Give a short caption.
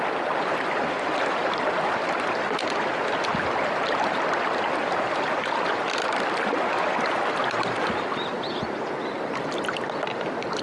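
Shallow stream water flowing steadily, with scattered sharp clicks and small splashes as hands pick freshwater marsh snails off the stones underwater and drop them into a plastic basket.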